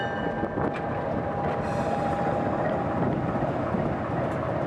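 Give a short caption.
MLW S3 diesel switcher locomotive running as it moves slowly past and over a street crossing.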